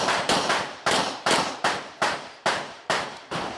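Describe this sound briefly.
Rapid pistol fire on a practical-shooting stage.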